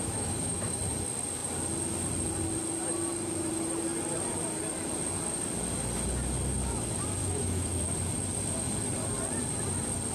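Steady loud machine noise of aircraft ground equipment on an airport apron, with a constant high-pitched whine over it. A steady lower hum sounds for a few seconds near the middle, and a deeper rumble swells later.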